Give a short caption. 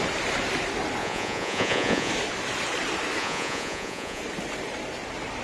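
Sea waves washing onto a pebble beach.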